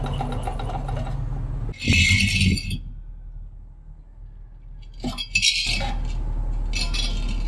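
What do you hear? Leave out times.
Metal engine parts, a shock-absorber cylinder and a compressor shell, being handled on a concrete ledge.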